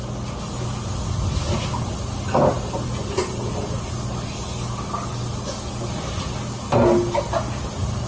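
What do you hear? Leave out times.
A few scattered knocks and clicks of kitchen items being handled.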